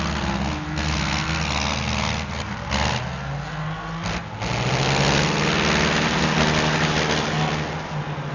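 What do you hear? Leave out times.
Diesel tractor engine running hard at high revs, its pitch rising and falling.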